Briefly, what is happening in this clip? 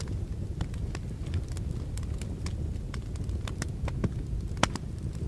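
Small wood campfire crackling, with irregular sharp pops over a low steady noise.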